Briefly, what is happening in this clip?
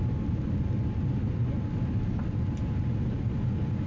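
Cabin noise inside a Boeing 787-8 airliner: a steady low rumble of engines and airflow with a faint steady whine above it.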